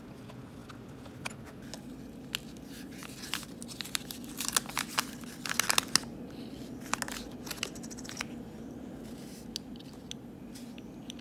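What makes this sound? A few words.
handling noise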